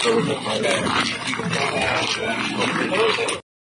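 Indistinct people's voices talking in the background. The sound cuts out completely for a moment near the end.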